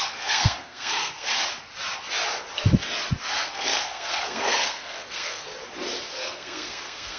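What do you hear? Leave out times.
Long-handled scrubbing brush scouring a soapy plastic floor mat in back-and-forth strokes.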